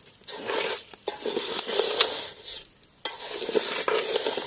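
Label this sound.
frying pan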